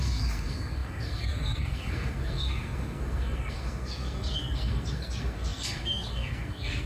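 Outdoor birdsong: several small birds chirping with many short falling chirps and a few brief whistled notes, over a steady low background rumble.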